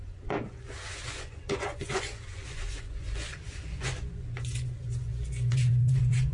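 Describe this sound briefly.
Handling of slime-making tools on a tabletop.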